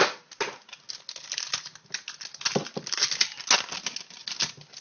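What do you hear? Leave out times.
Trading-card pack being opened and the cards handled: the packaging and cards rustle and crinkle, with a run of sharp clicks and scrapes.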